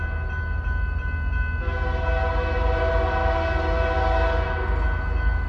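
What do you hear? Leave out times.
Air horn of a BNSF diesel freight locomotive sounding a series of long blasts.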